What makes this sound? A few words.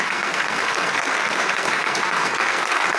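applause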